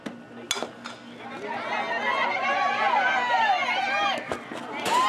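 A bat hits a softball with one sharp knock about a second in, then spectators shout and cheer with many voices at once, rising again near the end as the batter runs.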